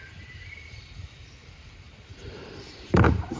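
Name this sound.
thump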